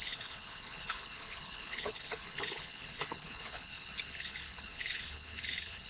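Steady, high-pitched chirring of a night chorus of crickets, with scattered small clicks and taps close by.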